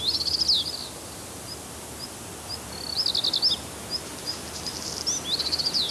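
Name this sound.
bird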